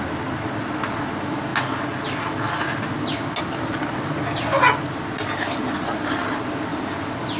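Steel ladle stirring simmering coconut cream in a steel kadai, clinking against the pan four times over a steady low bubbling. The cream is being boiled down so that the coconut oil separates.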